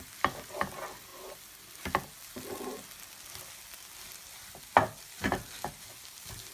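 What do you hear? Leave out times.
Wooden spatula stirring and scraping a frying pan of egg kothu, with irregular sharp knocks against the pan in clusters over a steady sizzle.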